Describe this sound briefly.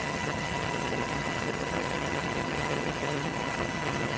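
Steady helicopter noise heard from on board: a dense drone from the engine and rotor with a constant high turbine whine.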